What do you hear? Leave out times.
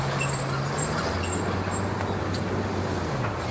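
Bass boat outboard motor running in gear to power-load the boat onto its trailer, its propeller churning the water into a rushing wash.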